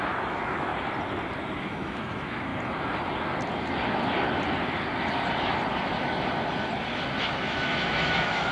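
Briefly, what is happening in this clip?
Boeing 737-800's CFM56-7B turbofan engines on final approach.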